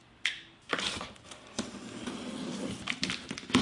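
A small CRKT knife drawn from its plastic sheath, then slitting the packing tape along a cardboard box's seam: a continuous scratchy scraping with many sharp clicks and knocks, starting about half a second in.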